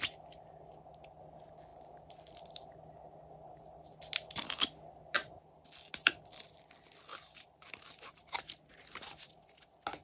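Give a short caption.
Scattered crisp clicks and crackles as a soft plastic slime mould is flexed and pressed to pop slime pieces out.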